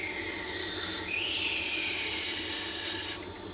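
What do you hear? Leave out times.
Knife blade drawn back and forth along the turning wet grindstone of a Tormek sharpening machine, over the machine's steady low motor hum.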